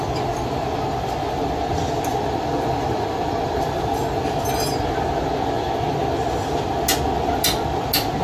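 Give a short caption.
Steady low rumble.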